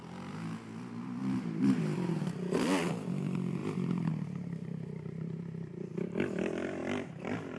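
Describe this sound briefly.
Dirt bike engines revving, the pitch rising and falling as the riders work the throttle.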